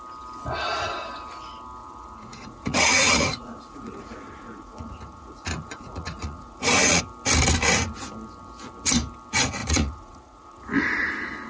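A sigh, then a hacksaw cutting an aluminum casting in a handful of short, irregular rasping strokes, with one sharp click among them.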